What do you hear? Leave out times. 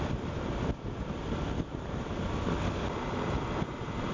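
Wind rushing over the helmet-mounted microphone, with the Yamaha Super Ténéré's parallel-twin engine and tyre noise underneath, cruising at highway speed.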